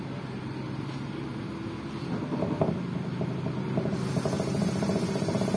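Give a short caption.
Diesel railcar running along the track, heard from the driver's cab: a steady engine drone with wheel and rail noise.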